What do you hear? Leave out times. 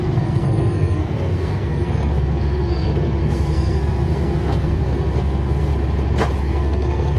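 Cummins ISL9 inline-six diesel of a NABI 40-SFW transit bus, heard on board.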